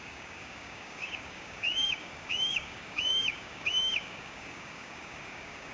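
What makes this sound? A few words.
bird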